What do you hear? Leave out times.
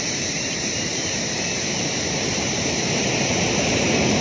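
Outdoor night-time-style ambience.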